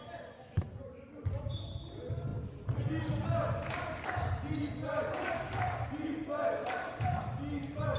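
Basketball game in a sports hall: the ball bouncing on the wooden court as play goes on, with players' voices calling and the hall's echo. One sharp bang comes about half a second in.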